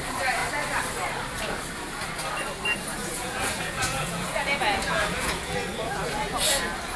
Ln., Zhongzheng Rd., Xindian Dist. - Traditional markets